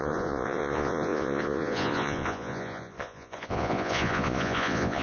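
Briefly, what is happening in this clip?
Skateboard wheels rolling on concrete and asphalt, broken by sharp pops, board clacks and landings.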